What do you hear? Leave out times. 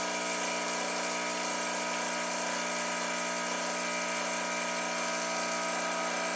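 Capresso EC Pro espresso machine's pump running steadily while it pulls an espresso shot, an even buzzing hum that does not change.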